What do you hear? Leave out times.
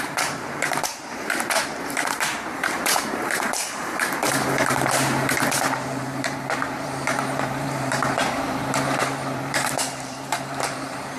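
Inline slalom run through plastic gate poles.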